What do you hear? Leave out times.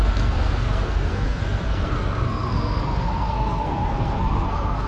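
An emergency-vehicle siren wailing.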